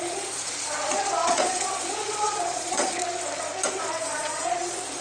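Puri for pani puri deep-frying in hot oil, a steady sizzle. A metal slotted skimmer clinks sharply against the pan four times as it presses and turns the puri.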